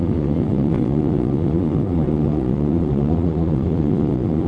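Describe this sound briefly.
Airbus A320-200 cabin noise during the climb after takeoff: a steady, low-pitched din of jet engines and rushing air heard from a window seat over the wing, with a faint steady hum.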